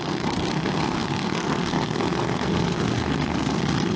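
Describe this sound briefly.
Several 13 hp four-stroke racing kart engines running at high revs as karts pass close by.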